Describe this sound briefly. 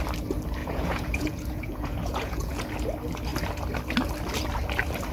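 Lake water lapping and trickling against an old pier, with small irregular splashes over a low steady rumble.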